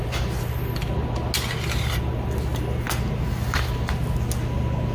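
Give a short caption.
Luger P08 9mm pistol being handled: a series of short, sharp metallic clicks as its toggle action is worked and the gun is set down, over a steady low hum.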